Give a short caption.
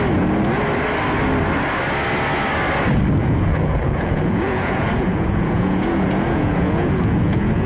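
On-board sprint car engine running hard, its pitch rising and falling as the car laps the dirt oval through the turns.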